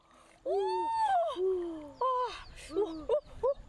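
Wordless vocal exclamations, a string of short calls that rise and fall in pitch, some high and some lower, over water splashing as large live fish are lifted out of shallow muddy water.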